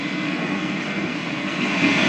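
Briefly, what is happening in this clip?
Ghost-hunting ITC portal device putting out a continuous wash of garbled noise with faint tones running through it, played for listening to spirit answers.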